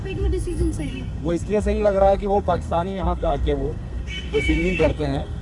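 A man speaking over street traffic, with a vehicle horn sounding twice: briefly about a second in, and longer near the end.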